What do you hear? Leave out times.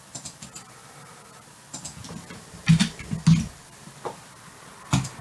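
A few faint, sharp clicks and knocks in a quiet room.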